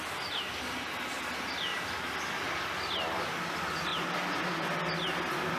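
A bird calling over and over, a short falling chirp about once a second, over a steady low hum.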